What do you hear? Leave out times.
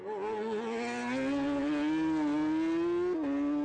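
Single-seater race car engine accelerating hard out of a bend, its pitch climbing as the revs rise.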